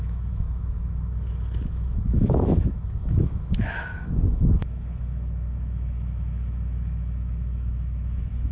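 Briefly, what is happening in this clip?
Wind rumbling on the camera's microphone at an exposed mountain summit, steady and low.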